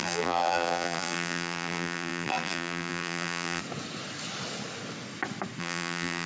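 Air blown through a fire-blowing pipe into a small wood fire, stopping just after the start. Then a few sharp clinks and knocks of metal on wood as a metal mug and a can of tomatoes are set down on a wooden round, the last two knocks close together near the end.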